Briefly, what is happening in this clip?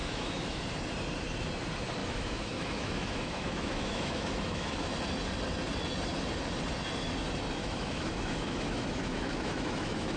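Freight cars of a Norfolk Southern train rolling past: a steady rumble of steel wheels on rail, with clickety-clack as the wheels cross rail joints.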